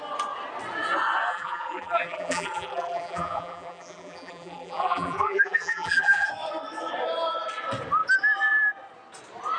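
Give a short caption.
Basketball being dribbled on a hardwood gym floor amid players' sneakers and spectators' voices.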